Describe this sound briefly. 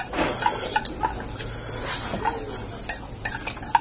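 Eating sounds at close range: cutlery clinking and scraping against a plate, a scatter of short clicks with bursts of crisp hiss from chewing.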